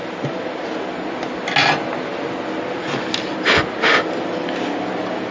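Soldering iron being handled and set back into its metal stand on a workbench: one sharp click about two seconds in, then two softer knocks as the iron goes into the holder, over a steady low hum.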